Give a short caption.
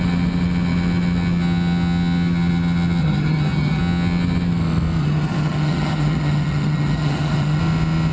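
Remote-control foam plane's motor and two-blade propeller running steadily at cruise, a constant buzzing tone over wind noise, heard close up from a camera mounted on the plane.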